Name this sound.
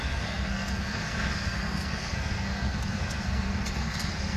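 freight train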